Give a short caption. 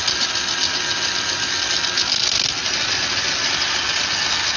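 LEGO Technic gearbox driven by an electric LEGO motor.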